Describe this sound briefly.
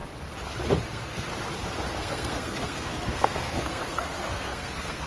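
A vehicle driving slowly along a rough, wet gravel forest road, with a steady low rumble of engine and tyres and wind buffeting the microphone.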